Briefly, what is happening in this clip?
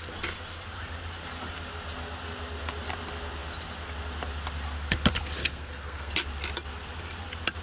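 Eating sounds: a fork and spoon tapping and scraping on a plate in scattered short clicks, with chewing, over a steady low hum.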